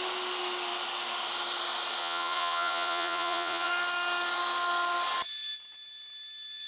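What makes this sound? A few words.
power tool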